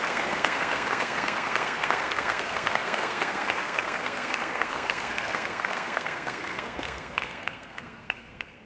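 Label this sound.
applause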